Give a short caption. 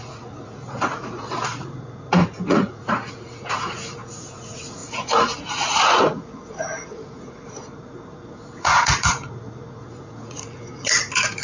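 Kitchen handling sounds.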